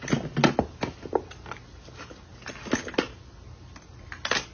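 Tools and metal odds and ends clinking and clattering in a plastic toolbox as a capuchin monkey rummages through it, in irregular clusters of sharp clicks and knocks.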